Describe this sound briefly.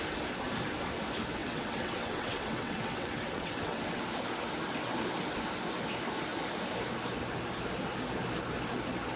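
Rice milling machinery running steadily, a dense mechanical noise with rice grain pouring through the machines and chutes.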